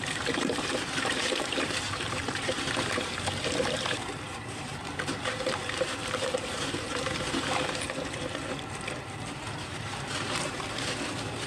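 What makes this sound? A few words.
crumbling cement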